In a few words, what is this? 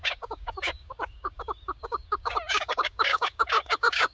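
chukar partridge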